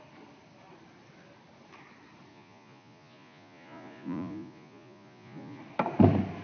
Soundscapes > Indoors
The UPF Library - Later at Night
A recording from sitting in a quiet part of the UPF library later at night.
Library, quietBarcelona, UPF